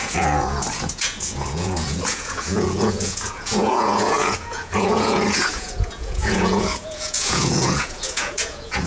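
A Rottweiler growling in play while wrestling with a person, in repeated bouts with short breaks, loudest about halfway through and near the end.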